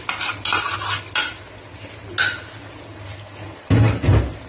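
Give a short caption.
Spatula scraping and tapping against a wok as ketchup is spread over the frying chicken pieces, with a light sizzle underneath.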